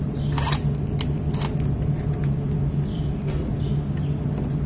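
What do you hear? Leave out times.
Scattered sharp clicks and light taps of a cordless drill/driver being handled and fitted onto the scooter's variator pulley nut.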